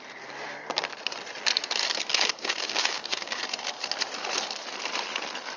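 Close, irregular crinkling and rustling of plastic tarp and bedding being handled and shifted, a dense run of small crackles.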